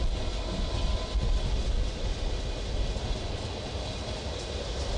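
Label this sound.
train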